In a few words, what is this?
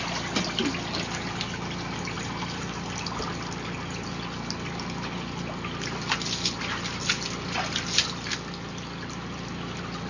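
pouring water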